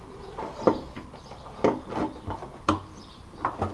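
Light metallic clunks and rattles, about half a dozen irregular knocks, as a fuel level sending unit is lowered into the opening of a new metal fuel tank and seated on its flange.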